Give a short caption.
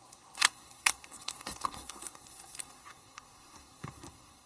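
Sharp clicks and small metallic rattles of quick-release air-line couplers and fittings being handled and snapped together on a coiled air hose.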